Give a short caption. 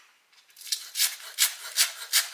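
Chef's knife slicing scallions on a wooden cutting board.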